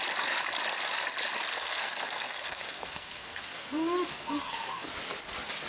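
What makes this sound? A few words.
water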